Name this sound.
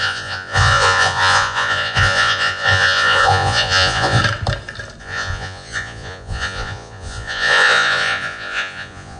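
drinks bottle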